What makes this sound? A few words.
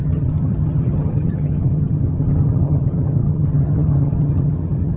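ensemble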